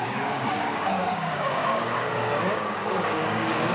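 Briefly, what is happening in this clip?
Nissan S-chassis drift cars sliding in tandem. Their engines rev hard, the pitch swinging up and down again and again as the drivers work the throttle, and over them runs continuous tyre screech.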